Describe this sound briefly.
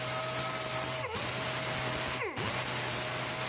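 Air-powered dual-action polisher with a small pad running, buffing metal polish into an aluminum wheel: a steady pitched whine over a hiss.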